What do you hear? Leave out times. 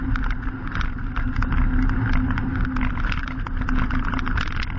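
Mountain bike with knobbly tyres rolling downhill on a gravel and concrete lane onto tarmac.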